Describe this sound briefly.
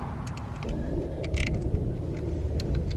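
Small sharp metal clicks of a screwdriver turning the star (Torx) screws that hold a new idle air control valve to a throttle body, over a steady low rumble.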